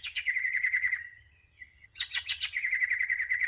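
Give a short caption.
Male greater green leafbird (cucak ijo) singing loud, harsh, sharp rolling phrases. Each phrase is a rapid trill of notes sweeping down from high to lower pitch, and about seven phrases come in quick succession with short pauses between them.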